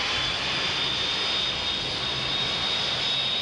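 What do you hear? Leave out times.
McDonnell Douglas DC-10-10 jet airliner's General Electric CF6 turbofan engines running at taxi power: a high, steady whine over a loud rushing hiss.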